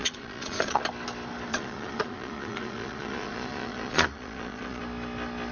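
A steady mechanical hum, with scattered clicks and knocks, one louder knock about two-thirds of the way through.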